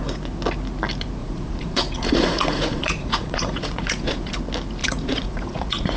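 Close-miked mouth sounds of biting into and chewing a coated Helados Mexico ice-cream bar: the crunchy coating crackles in many small snaps, with sharper bites about one and a half, two and a half and five and a half seconds in, and wet chewing between.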